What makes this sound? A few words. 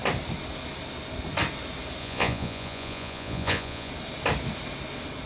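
stepper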